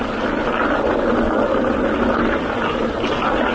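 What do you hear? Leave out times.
Steady rolling noise with scattered small clicks and knocks, typical of a mountain bike riding over a rough gravel trail.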